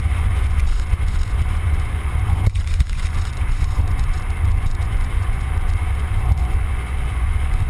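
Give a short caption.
Mazda Miata driving at a steady pace: a constant low rumble of the car under way, with no sudden events.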